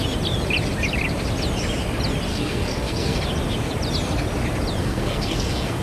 Taipei, Taiwan - Footsteps
Honor Guard, Footsteps, Sony ECM-MS907, Sony Hi-MD MZ-RH1
台北市 (Taipei City), 中華民國, 5 June 2011, ~06:00